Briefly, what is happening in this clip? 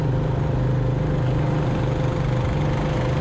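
ATV engine running steadily under way: an even drone that holds one pitch throughout, with no revving up or down.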